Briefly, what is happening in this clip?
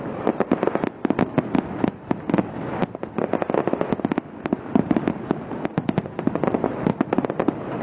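Aerial fireworks display.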